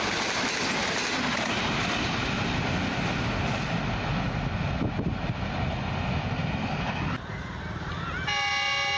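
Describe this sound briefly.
Passenger train running along the rails, heard from inside the carriage.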